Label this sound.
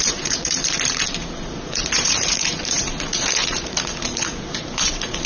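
plastic bag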